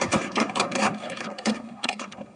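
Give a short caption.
A screwdriver undoing screws on a boiler's plastic control-panel housing, with the panel being handled.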